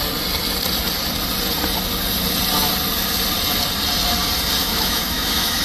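Robot lawn mower running across grass: a steady hum from its cutting motor, with one short click about one and a half seconds in.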